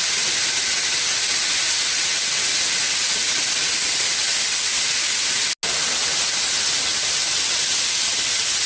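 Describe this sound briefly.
Water rushing down a terraced waterfall and through the rapids around it.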